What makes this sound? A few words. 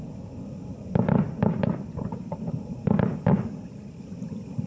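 fireworks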